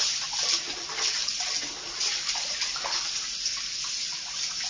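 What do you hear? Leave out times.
Tap water running into a washbasin, a steady hiss, with irregular splashing as hands rinse a kitten under the stream.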